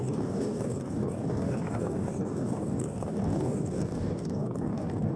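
Motorcycle riding at a steady speed: engine noise mixed with wind rushing over the microphone, steady throughout.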